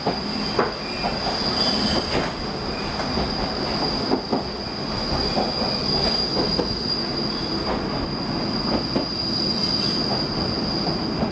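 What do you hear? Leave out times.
Vintage passenger coach running.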